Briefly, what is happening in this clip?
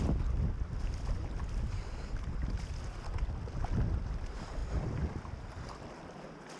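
Rushing, churning whitewater of a river rapid in high flood, heard close up from the deck of a kayak, with wind buffeting the microphone.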